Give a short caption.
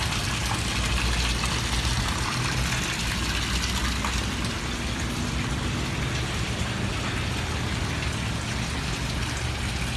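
A steady low engine hum of an idling engine.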